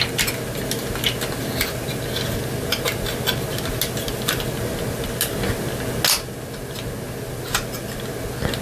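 Small plastic clicks and taps as fingers pry open the titanium-finish plastic armor panels on the leg of a Daban MG Sazabi model kit, with a sharper click about five and a half seconds in. A faint low hum runs underneath.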